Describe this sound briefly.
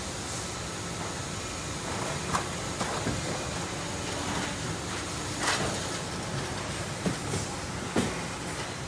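Steady factory-floor machinery noise from a running overhead conveyor line.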